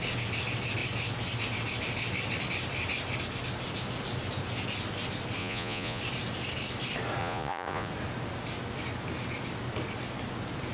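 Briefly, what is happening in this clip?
A stick eraser rubbing over charcoal-covered drawing paper in fast, short, even back-and-forth strokes, lifting out horizontal highlights.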